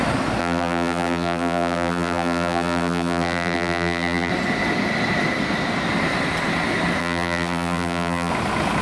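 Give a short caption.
Street traffic and a Tatra KT4D articulated tram running past on street track, with a steady rumble of wheels and motors.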